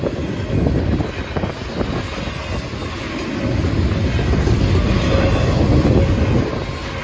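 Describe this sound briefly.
Double-stack intermodal freight cars rolling past on the rails: a loud, steady rumble of wheels on track with a continual clatter of knocks.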